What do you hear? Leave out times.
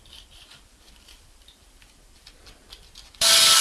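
A screwdriver scraping and prying at the rusted metal chassis of an old toy car.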